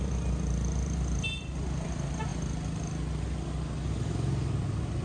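Steady engine and road noise of a moving vehicle on a road trip, a dense low rumble. About a second in there is a brief high-pitched tone.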